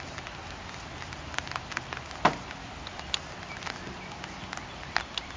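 Light rain in a wetland: an even, steady hiss of rain with scattered, irregular drops ticking sharply nearby, one drop louder than the rest a little before halfway.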